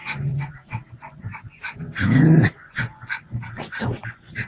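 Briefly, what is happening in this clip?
A dog growling and panting in short bursts as it attacks a snake.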